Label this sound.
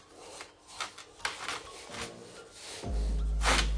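paint application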